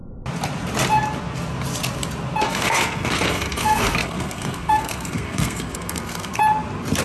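Checkout barcode scanner giving short single-pitch beeps about once a second as items are scanned, with the rustle of a shopping bag being packed and goods knocking on the counter.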